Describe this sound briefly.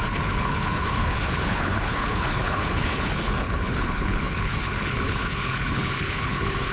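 Zipline trolley pulleys running fast along the steel cable, making a steady high whine, over heavy wind buffeting the microphone.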